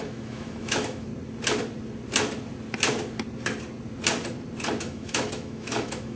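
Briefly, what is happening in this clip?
Typewriter keys struck one at a time in slow, irregular hunt-and-peck typing.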